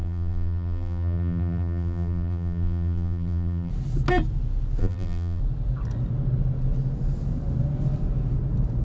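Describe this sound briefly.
Engine and road rumble inside the cabin of a 2022 Kia Cerato as it pulls away in traffic and drives on, the engine note rising faintly as it gathers speed.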